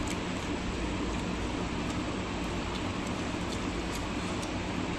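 Steady background hiss with a faint low hum, like a running fan or air conditioner, under scattered faint clicks from eating with the fingers off a steel thali.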